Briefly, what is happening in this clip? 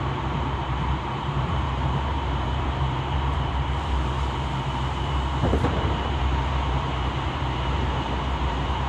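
Running noise heard inside the cabin of a Tokyo Metro 15000 series electric train.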